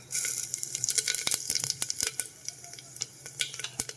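Whole spices, including cumin seeds and cinnamon, sizzling and crackling in hot oil in the bottom of a pressure cooker. The crackle starts a moment in, as the spices hit the oil, then thins out and dies away near the end.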